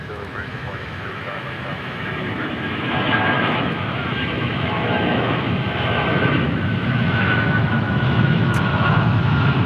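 Boeing 777 jet engines at takeoff thrust as the airliner climbs out: a steady roar that builds gradually in loudness, with a high fan whine running through it in the second half.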